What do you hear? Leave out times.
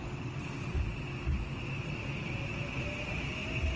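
A JR West 103 series electric train pulls away from the platform. Its traction motors whine, rising slowly in pitch as it gathers speed. The wheels clack over the rail joints.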